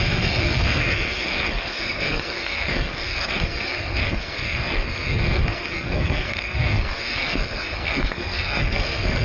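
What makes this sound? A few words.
footsteps in snow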